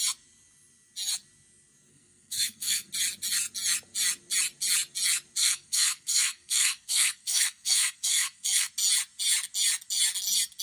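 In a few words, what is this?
nail file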